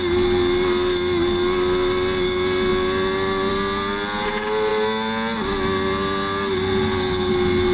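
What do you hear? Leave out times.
Sport motorcycle engine at high revs around a race track, its pitch held mostly steady, sagging as the bike slows for corners and jumping up sharply a few times as it is downshifted.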